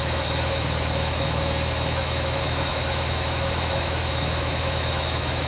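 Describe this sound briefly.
1967 Austin-Healey 3000 Mark III BJ8's straight-six engine idling steadily.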